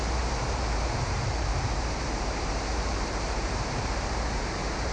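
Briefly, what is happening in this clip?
Slipstream wind rushing over a camera mounted under the wing of a Maule M5-180C in flight: a loud, steady rushing noise with heavy low buffeting.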